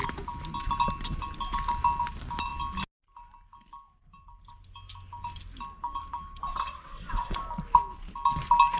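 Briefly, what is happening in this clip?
Small livestock bells on goats and sheep clinking irregularly, quick runs of short rings at one pitch.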